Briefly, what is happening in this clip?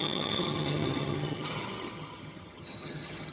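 Court shoes squeaking on the hall floor as the players shift position, several high squeaks over a reverberant background.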